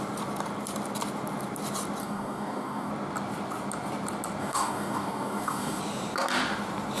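Small clicks and scraping of a screwdriver turning tiny screws into a perforated metal laptop hard-drive caddy, with a sharp click about four seconds in and a louder knock about six seconds in as the metal caddy is handled.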